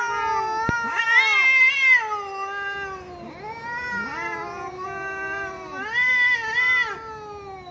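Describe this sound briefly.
Two tabby cats in a standoff caterwauling: long, wavering yowls rising and falling in pitch, one after another and sometimes overlapping. These are the angry warning calls of cats squaring up to fight.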